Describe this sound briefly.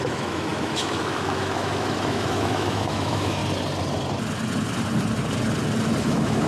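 Skoda Karoq compact SUV driving, its engine hum and tyre noise on paving and asphalt.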